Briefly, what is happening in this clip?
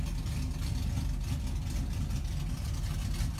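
Big-block Mopar V8 of a 1977 Plymouth Fury drag car, fed by a Holley 850 four-barrel carburettor, idling steadily.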